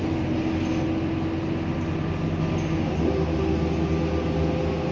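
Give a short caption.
Scania K230UB bus under way, heard from inside the cabin: its 9.3-litre five-cylinder diesel running steadily along with road and driveline noise and a few light interior rattles.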